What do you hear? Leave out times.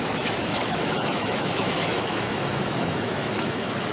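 Steady rushing sound of waves.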